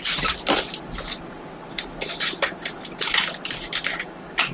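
Panini Mosaic football cards being flipped and slid through the hands one after another: a run of short, crisp card-stock swishes and clicks, with a brief lull about one and a half seconds in.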